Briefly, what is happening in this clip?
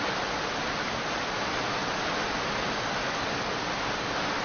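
Steady rain falling: an even hiss of water that holds without change.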